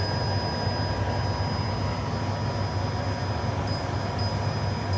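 Trotec laser cutter running while it cuts acrylic sheet: a steady machine whir with a low hum and a faint, thin, steady high tone.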